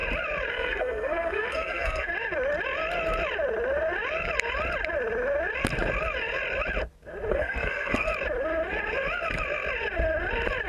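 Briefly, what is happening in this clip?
RC rock crawler's electric motor and gearbox whining, the pitch rising and falling with the throttle as it climbs over rocks, with a few brief stops.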